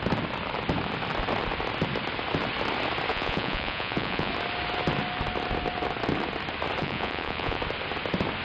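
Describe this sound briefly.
Fireworks display: a dense, continuous crackling of many shells bursting at once, with low booms mixed through it and no pause.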